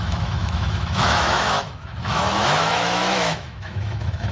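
Drag-racing cars launching off the starting line at full throttle: two loud blasts of exhaust noise, the second with the engine note rising, over a low rumble of idling engines.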